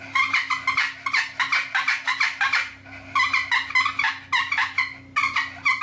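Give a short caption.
Homemade wooden multi-pyramid push-button turkey call worked back and forth, giving fast runs of short, raspy turkey-like notes with brief pauses between the runs. A faint steady hum lies underneath.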